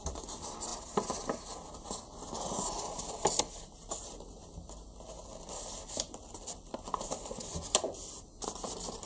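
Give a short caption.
Sheets of origami paper being folded and creased by hand: irregular rustling and crinkling, fingers scraping along the folds, and the paper sliding on the tabletop, with a few sharper crackles.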